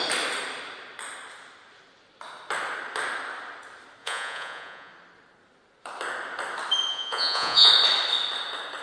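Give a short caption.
Table tennis rallies: the plastic ball clicking in quick alternation off rubber paddles and the table, with a short echo after each hit. Several rallies are separated by brief lulls between points.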